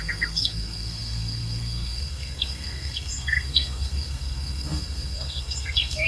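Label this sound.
birds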